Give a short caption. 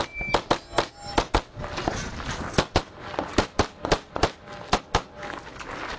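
Handgun fire at close range: dozens of sharp pistol shots in quick succession, many in rapid pairs of two shots on each target.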